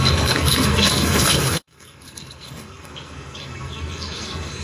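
Outdoor birdsong and chirping played back through a laptop's speakers. It cuts off abruptly a little under two seconds in, then fades back in quietly with a few short chirps.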